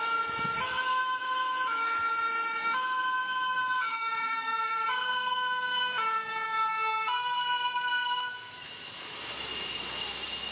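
French fire engine's two-tone 'pin-pon' siren, switching between its two notes about once a second. Its pitch drops slightly as the truck passes. The siren cuts off about eight seconds in, leaving softer road noise, and a few thumps come near the end.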